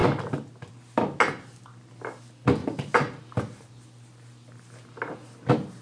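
A grooming brush dragged through a Bengal cat's coat in a series of short, irregular strokes, about seven in all, with a lull around four to five seconds in.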